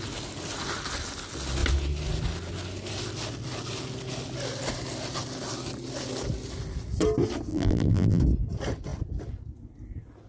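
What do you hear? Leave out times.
Plastic-gloved hands rubbing spice marinade into a raw whole chicken on a metal tray.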